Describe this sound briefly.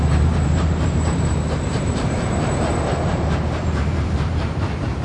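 Two BB18¼ class 4-6-2 steam locomotives double-heading a train, their exhaust chuffing in a rapid, even beat with steam hiss.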